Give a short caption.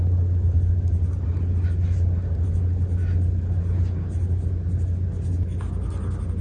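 Pencil writing on notebook paper, faint scratching strokes over a steady low hum.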